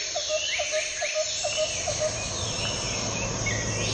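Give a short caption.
Many songbirds singing and calling at once over a steady high hum, with two spells of a fast, low trill of pulsed notes and a low rumble underneath at two points.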